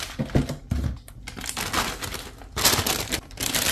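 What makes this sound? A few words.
cereal box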